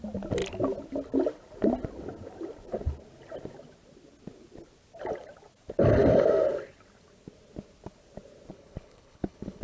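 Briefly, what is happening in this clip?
Muffled underwater sound from water moving in a seagrass bed, heard through the camera.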